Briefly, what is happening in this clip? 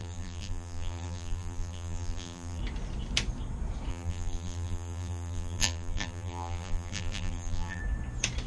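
Click-type torque wrench ratcheting and clicking as the connecting-rod cap bolts are tightened to final torque: scattered sharp metallic clicks at an irregular pace, some coming in quick little runs.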